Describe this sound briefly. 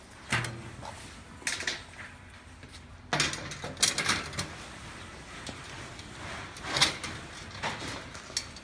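Wheelbarrow parts and hand tools being handled: irregular clinks, knocks and short clattering runs as pieces are fitted together.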